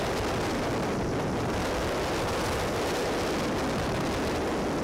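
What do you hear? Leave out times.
Can-Am Spyder engine and road noise under gusting wind on the microphone while riding at speed.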